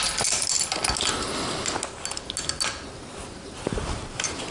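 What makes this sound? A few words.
metal chain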